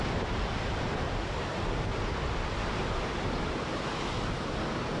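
Choppy sea washing against rocks, a steady surf noise, with wind buffeting the microphone.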